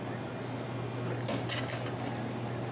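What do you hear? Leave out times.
A shovel working a coal pile, with lumps of coal clattering into a plastic bucket in a few sharp strikes.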